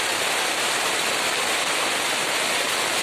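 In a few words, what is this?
rain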